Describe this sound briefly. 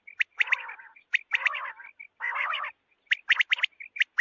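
Common quail calling over and over.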